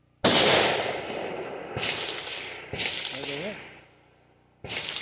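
A rifle shot from an AR-15 in 6.8 SPC about half a second in, the loudest sound, with a long echoing decay. Three quieter sharp gunshot reports follow, each with its own echo.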